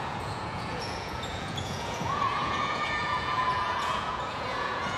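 Busy indoor sports hall: balls bouncing on the court floor and short shoe squeaks over a steady murmur of voices.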